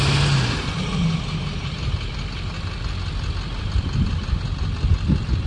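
Pickup truck engines under a tug-of-war pull: loud engine noise that drops off about half a second in, after which the engines idle.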